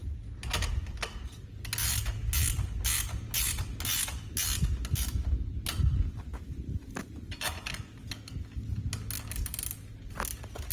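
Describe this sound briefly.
A 10 mm ratcheting wrench clicking in short runs with brief pauses as it backs off the nuts on the U-bolts of a post clamp.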